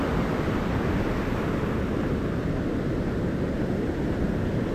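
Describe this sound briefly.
Ocean surf breaking and washing up the sand in a steady rush that swells and eases slowly, with wind rumbling on the microphone.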